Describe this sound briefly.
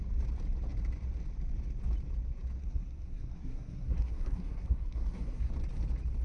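Vehicle driving along a road with a steady, loud low rumble of engine and road noise.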